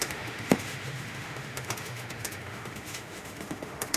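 Running footsteps in trainers on patio paving slabs: scattered light slaps, a sharper one a little under a second in and a quick cluster of steps near the end.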